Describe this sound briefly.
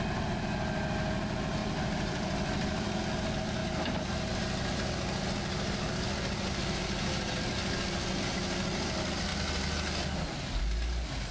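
Caterpillar 988 wheel loader's diesel engine running steadily and loudly as the machine works through shallow water.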